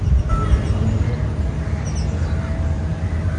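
Outdoor city ambience: a low, uneven rumble of wind on the microphone, with a few faint bird calls over it.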